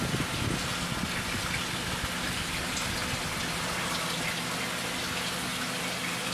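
Steady rush of running water with a faint low hum underneath, typical of water flow and pumps in koi holding tanks. A louder low rumble fades out about a second in.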